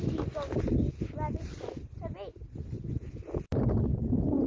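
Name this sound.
wind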